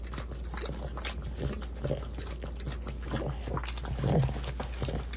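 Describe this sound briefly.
Boston Terrier mother licking and nibbling at her newborn puppy: quick, irregular wet smacking and clicking sounds, with a steady low hum underneath.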